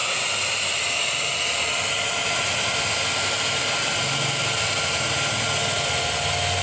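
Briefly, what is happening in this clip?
Bagless canister vacuum cleaner running steadily: a high motor whine over rushing airflow as its hose sucks up spilled baking soda.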